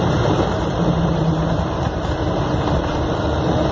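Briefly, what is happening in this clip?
Single-decker bus driving along, heard from inside the passenger saloon: steady engine and road rumble, the engine note drifting gently up and down as the bus changes speed.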